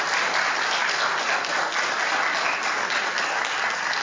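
An audience applauding with steady, dense clapping.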